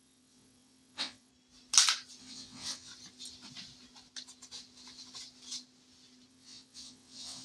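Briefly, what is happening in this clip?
Paper money and a cardboard card being handled, with a metal paper clip slid on.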